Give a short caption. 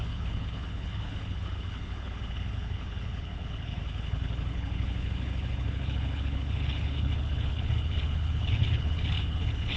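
Touring motorcycle's engine running steadily at road speed, heard from the rider's seat.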